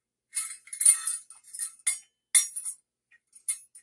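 Kitchen utensils and glassware clinking and rattling as they are handled and sorted through, a series of sharp clinks.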